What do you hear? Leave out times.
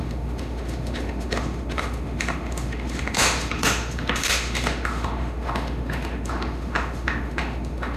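A Belgian Malinois chewing a beef rib bone, with irregular sharp cracks and crunches as his teeth work the bone.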